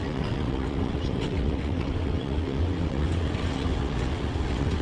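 Steady outdoor background noise: a low rumble with a faint steady hum and a few light ticks.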